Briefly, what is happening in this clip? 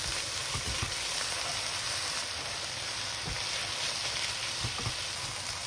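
Chicken pieces, diced onion and carrot and sliced mushrooms sizzling loudly in hot oil in a frying pan while they are stirred.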